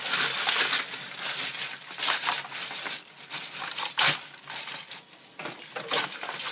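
Plastic Lego bricks clattering in several bursts as they are shaken out of a cotton pillowcase onto a towel. One sharp clack about three and a half seconds in is the loudest.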